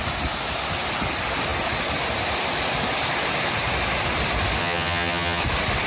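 Water cascading down stepped stone walls into a pool: a steady, even rush of falling water.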